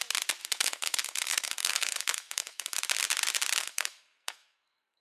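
Ground firework fountain spraying sparks, with dense rapid crackling over a hiss that dies away about four seconds in, followed by one last pop.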